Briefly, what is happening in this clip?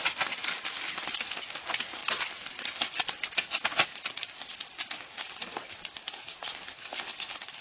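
Eggs frying in hot oil in a frying pan.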